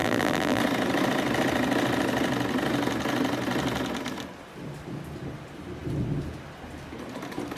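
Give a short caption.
Sewing machine stitching a seam through fabric, sewing a loose basting stitch.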